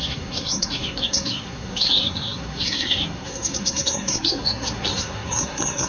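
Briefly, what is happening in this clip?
European robin singing.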